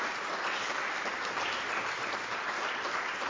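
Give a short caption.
Concert audience applauding.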